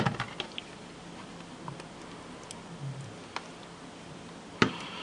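Small paper die-cut flowers and a liquid glue bottle being handled on a cutting mat: a cluster of light clicks at the start, a few faint ticks, then one sharp click near the end followed by a faint hiss.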